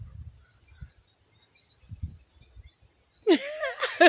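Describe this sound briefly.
Person laughing.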